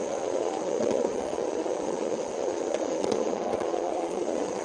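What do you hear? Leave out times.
3.5-inch gauge LBSC Juliet live steam locomotive running along the track, a steady mix of engine and wheels rolling on the rails.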